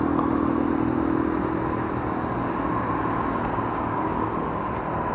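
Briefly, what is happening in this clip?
Road traffic crossing a bridge close by: a steady drone of passing vehicles.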